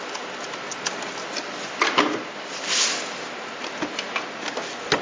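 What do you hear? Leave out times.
A Mercedes-Benz engine's plastic airbox and rubber intake duct being fitted back into place by hand: scattered clicks and knocks of hard plastic, with a few short scraping rubs, over a steady background noise.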